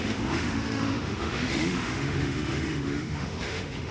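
Several motocross dirt bikes racing around the track, their engines revving up and down with wavering pitch as riders take the jumps.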